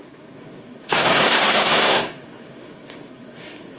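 A harsh scraping noise about a second long as the aluminium LT77 gearbox casing is shifted into place on its steel support frame, followed by a couple of faint clicks.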